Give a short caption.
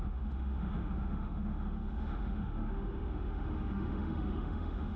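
Briggs & Stratton LO206 single-cylinder four-stroke kart engines running at race speed, heard close up from a kart-mounted camera with other karts running alongside and just ahead. The engine noise is loud and continuous.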